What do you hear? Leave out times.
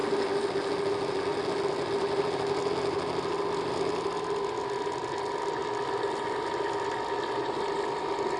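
Electric countertop jug blender running steadily at speed, whipping eggs, sugar and oil into a cake batter, with a steady motor whine.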